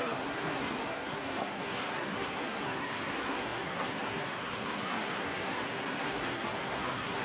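Rushing mountain stream tumbling over rocks: a steady, even rush of water that dips away briefly near the end.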